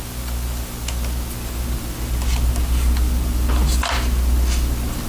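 Small clicks and knocks of a DJI Matrice 300 RTK drone's arms being handled, unfolded and locked, with one sharper click about four seconds in and a softer one just after, over a steady low hum.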